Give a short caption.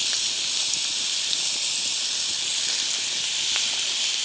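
Beef steak sizzling in a hot pan.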